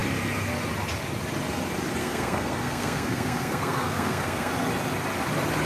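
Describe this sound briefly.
Night street traffic noise: a steady low engine hum, as of a vehicle idling, with motorbikes and traffic in the street below.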